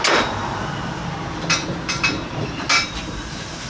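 Polished stainless steel tubes being handled and clinking against one another: about five sharp metallic clinks, each with a brief ring. The loudest comes just after the start and another strong one about three seconds in.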